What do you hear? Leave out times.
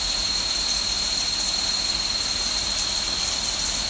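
Heavy rain in a thunderstorm: a steady, even hiss with a low rumble underneath, and a thin high tone held steadily over it.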